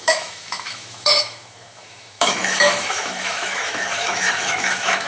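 A bowl of cooked toor dal knocked twice against a stainless-steel pot as it is emptied in. About halfway in, a steel ladle starts stirring and scraping through the gravy in the pot.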